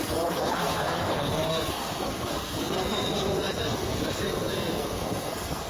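Wind buffeting the microphone of a moving motorcycle, a steady rushing noise, with road noise from wet tarmac beneath it.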